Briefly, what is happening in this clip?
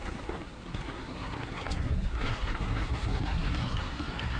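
Mountain bike riding down a wet, muddy trail: wind rushing over the microphone over a steady rumble and rattle from the ride.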